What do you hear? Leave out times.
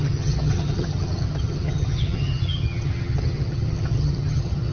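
Forest ambience: a steady low rumble with faint, scattered bird chirps over it.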